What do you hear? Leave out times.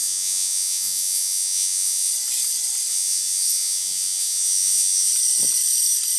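Band saw cutting a circle out of plywood: a steady, hissing rasp of the blade through the wood over a faint steady motor hum.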